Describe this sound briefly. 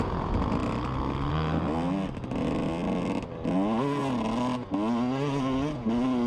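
Suzuki RM125 two-stroke motocross bike engine, heard from the rider's helmet, revving up hard and falling back again and again as it accelerates, shifts and backs off for corners on a dirt track.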